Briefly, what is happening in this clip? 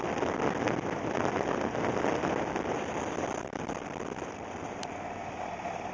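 Motorcycle at road speed.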